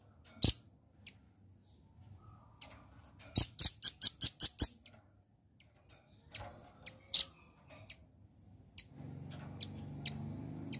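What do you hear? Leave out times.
Velvet-fronted nuthatch calling.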